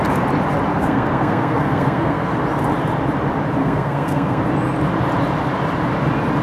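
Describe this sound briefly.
Steady rushing background noise of distant road traffic, with a few faint high chirps.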